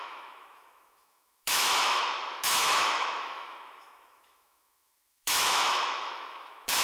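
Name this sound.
pistol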